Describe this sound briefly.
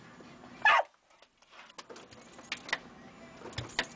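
A dog's claws scrabbling and clicking on a window sill.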